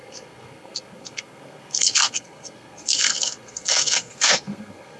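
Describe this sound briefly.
A roll of masking tape being handled and pulled off the roll. There are faint ticks.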